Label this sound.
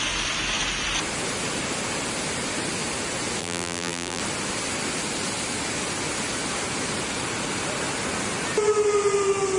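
floodwater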